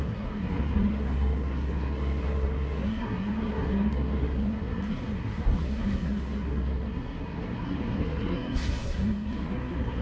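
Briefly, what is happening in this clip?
Cummins L10 diesel engine of a 1990 Gillig Phantom transit bus running under way, heard from inside the passenger cabin as a steady low drone whose pitch shifts as the bus drives.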